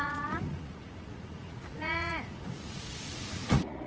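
A woman's voice calling out in drawn-out, high-pitched Thai syllables, twice, with a steady low hum of outdoor traffic behind. A hiss builds near the end and is cut off by a sharp click.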